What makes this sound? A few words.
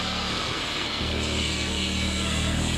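table saw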